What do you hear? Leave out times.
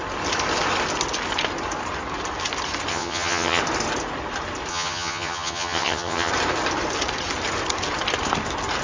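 Small electric motor of a miniature model sand crusher and sifter switched on and running, with a steady mechanical rattle and sand and grit pouring through its shaking sieve.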